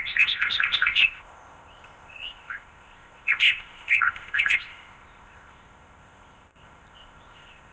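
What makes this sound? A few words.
bird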